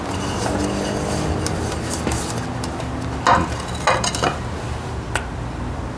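A few light clicks and knocks over quiet room tone: one sharper knock about three and a half seconds in, then several smaller ones soon after.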